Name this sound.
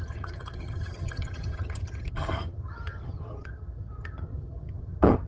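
espresso machine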